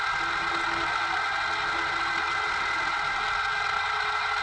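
Haas VF3 vertical CNC mill running its program, the spindle turning a 7/16-inch end mill at 2500 rpm as it mills a square: a steady machine whir.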